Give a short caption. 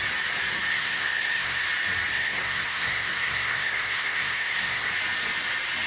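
Electric angle grinder running and grinding metal with a steady, high-pitched whine and hiss.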